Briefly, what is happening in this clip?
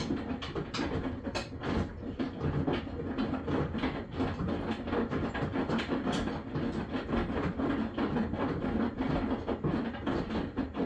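Maytag washing machine running.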